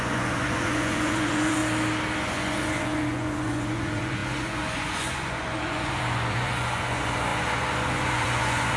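Diesel engine of a John Deere 892D LC tracked log processor running steadily under hydraulic load as it swings its Waratah processing head, with a constant low hum. The engine note eases briefly around the middle, then comes back up.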